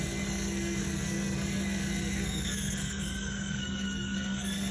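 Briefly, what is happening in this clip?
Corded electric drill driving a PIAS self-drilling screw into a steel I-beam.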